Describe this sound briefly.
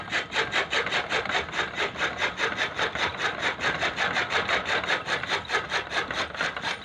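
Bullock-driven chaff cutter chopping fodder, its blades slicing through stalks in a fast, even run of rasping strokes.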